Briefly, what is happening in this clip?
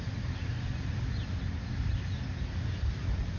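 Small songbirds chirping in the background.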